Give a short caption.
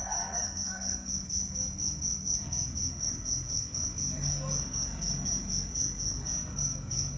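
Insects chirping in a steady, rapid high-pitched pulse.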